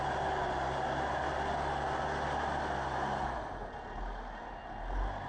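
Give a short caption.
Everun ER1500F compact wheel loader's engine running steadily as it plows heavy wet snow.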